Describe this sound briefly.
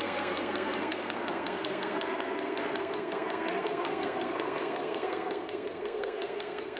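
Battery-powered toy helicopter running, its small motor and plastic gears whirring with a fast, even ticking as the rotor spins.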